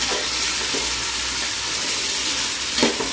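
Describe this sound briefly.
Sliced onions sizzling in hot oil in an aluminium pot.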